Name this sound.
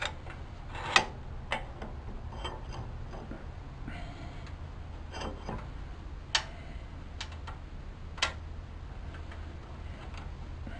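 lathe tool rest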